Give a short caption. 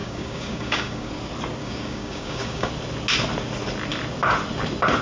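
Light knocks, clicks and rubbing from hand-wiping a car's door and trim with a microfiber towel, heard over a steady low hum.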